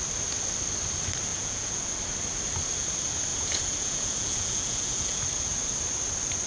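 Steady, high-pitched drone of insects singing in a summer forest, unbroken throughout, with a faint click about a second in.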